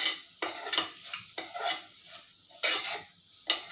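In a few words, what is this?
spoon stirring pot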